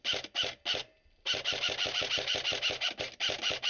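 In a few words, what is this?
airsoft gun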